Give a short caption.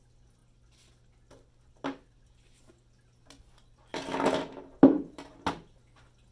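Handling craft supplies on a wooden tabletop.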